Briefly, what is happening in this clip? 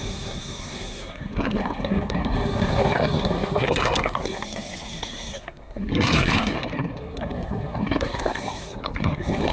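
Scuba diver breathing through a regulator underwater.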